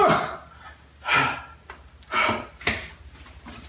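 A man grunting and huffing with effort as he wrestles a tight compression rashguard on. One loud grunt comes at the start, then three shorter breathy huffs.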